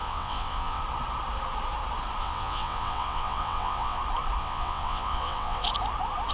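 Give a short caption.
A steady, fast-pulsing drone at a middle pitch runs throughout, with scattered sharp clicks, some in quick groups of two or three.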